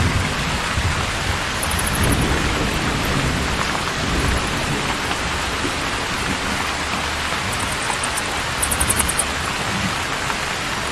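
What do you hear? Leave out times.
Steady rain with low rolls of thunder.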